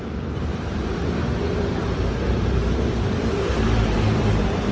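Steady low rumble of vehicle noise, growing a little louder over the first couple of seconds.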